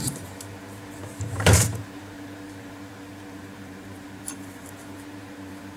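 Small drill bit scratching briefly through thin copper sheet at the start, then a single loud knock about one and a half seconds in. After that, only a steady low hum with a small click near the end.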